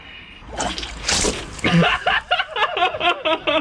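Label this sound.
laughter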